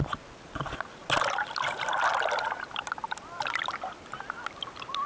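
Seawater splashing and sloshing around a camera dipped at the waterline beside a kayak, with sharp knocks and clicks from the camera being handled. The sound cuts off suddenly at the end.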